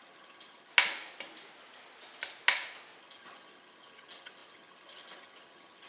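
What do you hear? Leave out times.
Logs burning in a fireplace, crackling with faint ticks and about eight sharp pops scattered unevenly through.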